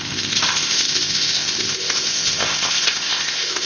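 Korean dumplings sizzling steadily as they pan-fry in a grill pan over a campfire, with a few sharp ticks through the hiss.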